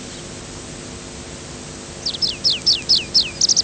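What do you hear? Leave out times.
Tree pipit singing.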